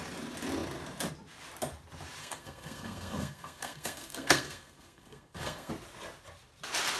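Scissors slicing through packing tape on a cardboard shipping box, then the box flaps being pulled open with crackling and tearing of tape and one sharp snap a little past halfway. Near the end comes a louder rush of rustling, crinkling packing paper.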